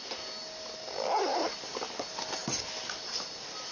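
Handling noise close to the microphone: a short rasping rustle about a second in, then scattered clicks and light knocks.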